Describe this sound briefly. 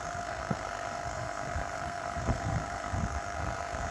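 Small 12-volt electric air compressor from a Toyota puncture repair kit running steadily with a buzzing motor whine, pumping air into a tyre to seat its bead.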